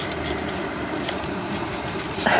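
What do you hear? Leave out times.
A dog's metal collar tags jingling as it moves through deep snow.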